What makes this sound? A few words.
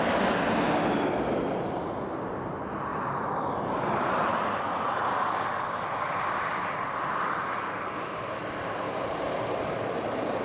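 truck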